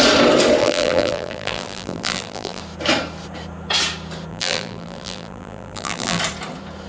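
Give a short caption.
Scattered clicks and knocks of hands working at a Kawasaki Voyager's hard saddlebag.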